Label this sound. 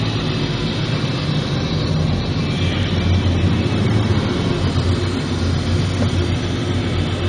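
engine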